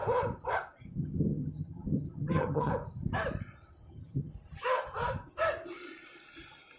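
A dog barking repeatedly, in short groups of two or three barks, with a low rumbling noise between the barks in the middle.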